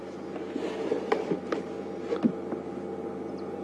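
A steady mechanical hum holding a few even tones, with a few faint clicks scattered through it.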